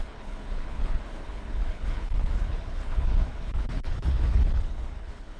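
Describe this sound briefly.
Volvo L180H wheel loader working a sugar beet pile, its diesel engine a low rumble under heavy wind buffeting on the microphone.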